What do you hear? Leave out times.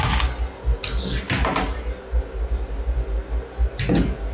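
Scattered light clicks and knocks of small parts being handled, as a laptop RAM module is swapped for another.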